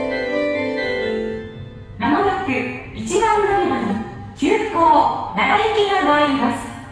kuramaguchi subway station, kyoto - artificial voices, one ore two passengers
Kyōto-shi, Kyōto-fu, Japan, 31 October, 14:37